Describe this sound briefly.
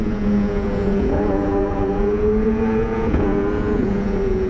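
Sport motorcycle engine accelerating hard.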